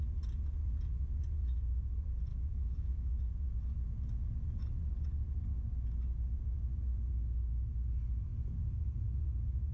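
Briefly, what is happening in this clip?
Steady low rumble throughout, with a few faint metallic clicks from lug nuts being threaded onto the wheel studs by hand.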